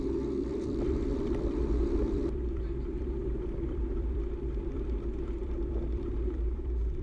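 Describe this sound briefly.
Wind rushing over the microphone of a bicycle-mounted camera, with tyres rumbling on the road, a steady loud roar while riding.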